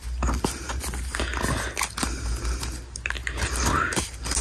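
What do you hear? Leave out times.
Small plastic zip-lock bags of mounting screws crinkling faintly as they are handled.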